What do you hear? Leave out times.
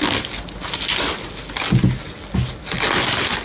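Clear plastic wrapping film crinkling and rustling in irregular crackly bursts as hands grip and pull at it around a wrapped machine.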